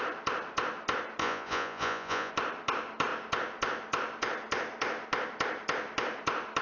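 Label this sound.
hammer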